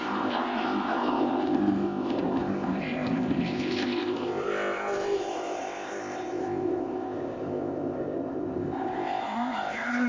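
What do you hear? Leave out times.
Lamborghini Gallardo GT3 R-EX race car's V10 engine at full throttle, accelerating hard. Its pitch climbs in several long rising sweeps.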